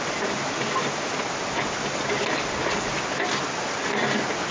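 About half a dozen light, irregular clicks and taps of plastic as the depressurised white plastic pressure vessel is twisted loose on its threads on top of a ram pump, over a steady low hiss.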